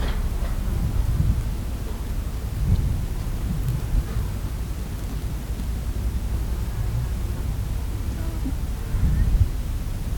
North Hamarsland, Tingwall, Shetland Islands, UK - Eavesdropping on grazing sheep
This is the sound of Pete Glanville's organic Shetland sheep grazing in their field. It is a very quiet recording, but I think that if you listen closely you can hear the sheep grazing in it. Recorded with Naint X-X microphones slung over a fence and plugged into a FOSTEX FR-2LE